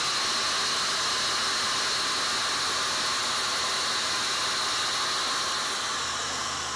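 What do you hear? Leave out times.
Band sawmill running with its blade cutting lengthwise through a teak log: a loud, steady high whine over a hiss of sawing.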